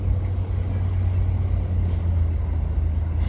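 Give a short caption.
Heavy diesel construction machinery running with a steady deep drone.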